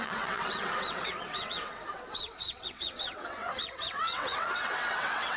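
A man laughing hard in high, squeaky wheezes, several short bursts a second, ending in a long rising wheeze.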